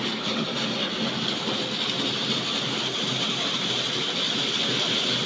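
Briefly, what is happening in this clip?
Tractor-driven maize thresher running steadily under load as corn cobs are fed into its hopper and shelled.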